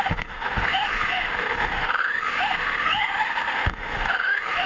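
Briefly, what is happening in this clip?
Electric motor and gearing of a Traxxas Slash 4x4 RC short-course truck whining, the pitch sweeping up and dropping again and again as the throttle is worked, heard on board the truck. Tyre noise on dirt runs underneath, with scattered knocks from bumps and landings.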